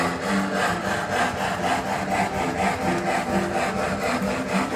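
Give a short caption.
Lionel LionChief Chessie System Mikado model steam locomotive and its cars running on the layout's track: a steady, rhythmic rasping chuff with the wheels rolling on the rails.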